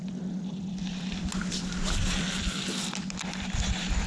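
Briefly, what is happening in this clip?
The electric trolling motor of an Old Town AutoPilot 136 kayak humming steadily on one low tone.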